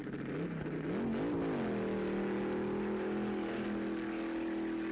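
Dragster engine revved in a few quick rises and falls, then held at a loud, steady high pitch as the car pulls away from the start line and down the strip.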